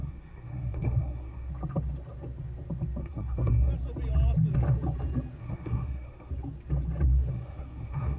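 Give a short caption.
Wind and water noise on an open fishing boat: uneven low gusts buffeting the microphone and water slapping against the hull, swelling loudest a few times.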